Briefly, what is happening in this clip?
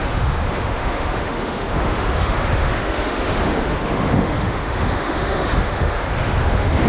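Wind buffeting the microphone over waves washing on the shore. A steady, loud rumble with no breaks.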